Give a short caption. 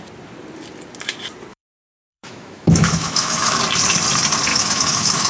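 Kitchen food-preparation sounds.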